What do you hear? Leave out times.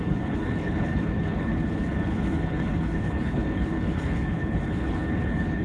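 Airbus A321's IAE V2500 turbofan engines spooling up to takeoff thrust, heard inside the cabin.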